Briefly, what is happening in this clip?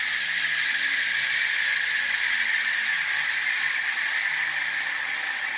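Home-built 2x72 belt grinder running at full speed: a steady hiss and whine of the belt running over its wheels. It runs smoothly, with so little vibration that a nickel stays standing on the tool rest.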